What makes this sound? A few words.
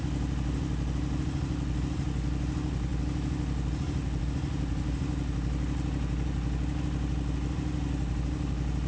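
motorcycle engine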